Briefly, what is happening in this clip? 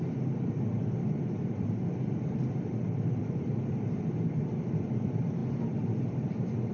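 Steady jet airliner cabin noise heard from a window seat over the wing: the underwing turbofan engine and rushing airflow during the climb after takeoff, a constant low rush with no change.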